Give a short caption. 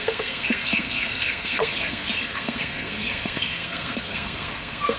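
Metal spatula clinking and scraping against an aluminium kadai as fried potato pieces are lifted out into a steel bowl, a few sharp clinks scattered through. Fowl clucking in the background.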